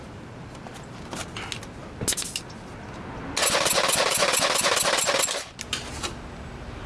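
Honda B18C1 engine being cranked by its starter motor, jumped from a car battery, for about two seconds with a fast even beat of about six or seven strokes a second, then stopping abruptly: the engine turning over for a compression test, building pressure in cylinder number 2. A few short clicks come before and after the cranking.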